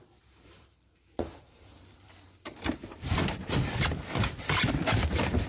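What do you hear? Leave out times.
Cardboard box and styrofoam packing being handled: a few knocks and scrapes.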